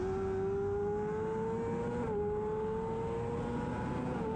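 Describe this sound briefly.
Racing motorcycle engine at high revs.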